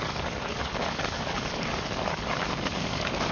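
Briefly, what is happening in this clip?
Wind rushing over the microphone held outside a fast-moving passenger train, mixed with the steady running noise of the coaches on the track.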